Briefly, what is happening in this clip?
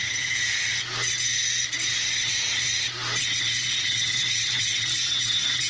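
Angle grinder grinding on a steel axle housing, cleaning off old brackets and weld.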